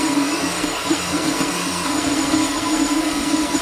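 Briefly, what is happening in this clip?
FDM 3D printer running, its stepper motors whirring in shifting tones as the print head moves over the bed.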